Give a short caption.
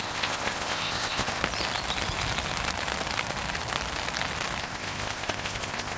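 Steady rain pattering on the taut nylon tarp overhead, a dense patter of small drop ticks.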